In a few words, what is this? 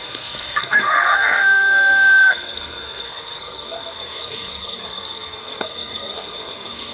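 rooster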